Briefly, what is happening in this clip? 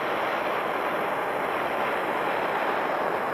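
Bernzomatic hand torch burning steadily, its flame making an even, continuous hiss as it is held against the surface, with slight slow swells in the hiss.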